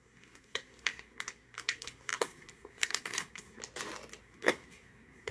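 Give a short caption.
Clear plastic resealable snack pouch crinkling as it is handled and opened, in clusters of short crackles with quieter gaps between.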